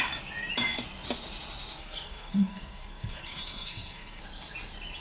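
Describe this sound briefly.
Small songbirds chirping and trilling in quick high phrases throughout. A few light clinks and taps stand out.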